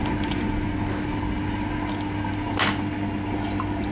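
Small plastic clicks from a reagent dropper bottle being handled, with one sharper click a little under three seconds in. A faint steady hum runs underneath.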